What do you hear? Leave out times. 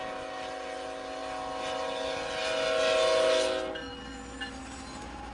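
A diesel freight locomotive's multi-note air horn sounds one long continuous blast at a grade crossing.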